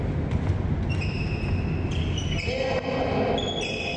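Sports shoes squeaking on a wooden badminton court floor: several high squeaks starting about a second in and overlapping toward the end, over a steady low rumble from the hall.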